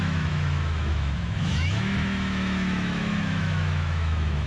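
Pickup truck engine running just after a hard cold start on jumper cables, revved up and let back down twice.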